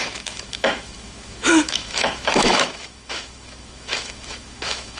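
Several short knocks and thumps, the loudest about two and a half seconds in, with quieter ones after.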